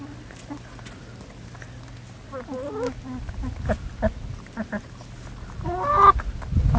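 Hens clucking softly in short, wavering calls while they peck at a bowl of frozen vegetables and water, with a few sharp taps of beaks on the bowl in the middle. A low rumble near the end is the loudest sound.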